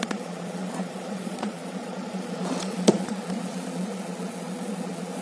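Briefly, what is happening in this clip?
Steady electrical hum of a running freezer, broken by a few short sharp clicks and crackles.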